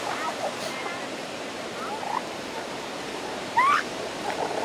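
Several short, high rising yelps from a newborn northern elephant seal pup, the loudest about four seconds in, over the steady hiss of surf on the beach.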